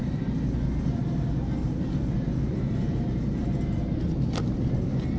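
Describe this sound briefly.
Steady low rumble of supermarket background noise.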